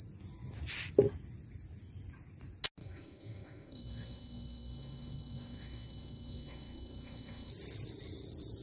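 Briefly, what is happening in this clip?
Crickets chirping at night.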